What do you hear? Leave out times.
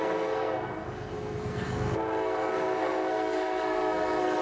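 Freight locomotive horn sounding at the crossing: a long blast, a short one.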